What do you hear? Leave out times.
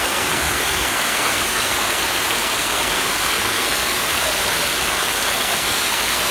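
Water from a fountain's rows of fine jets falling and splashing into its basin, a steady rushing patter like rain.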